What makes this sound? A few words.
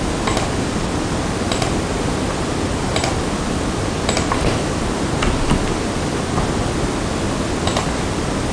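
computer mouse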